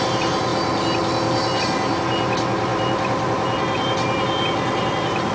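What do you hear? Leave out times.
Dump truck's diesel engine running steadily while the truck reverses, with a back-up alarm giving short repeated beeps.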